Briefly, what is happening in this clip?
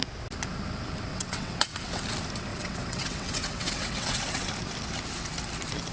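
Dry leaf litter crackling and rustling as monkeys move about on it.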